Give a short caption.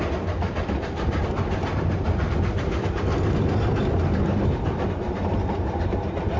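Narrow-gauge freight train hauled by 2-8-2 steam locomotive No. 481, rolling with a steady rumble and clatter of wheels on the rails.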